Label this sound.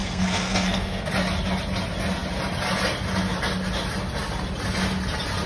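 espresso machine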